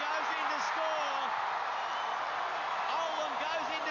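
Large stadium crowd cheering a try, a dense steady noise, with a man's voice calling out over it.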